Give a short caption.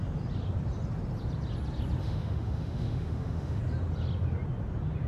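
Many small birds chirping in quick short calls over a steady low rumble of outdoor background noise.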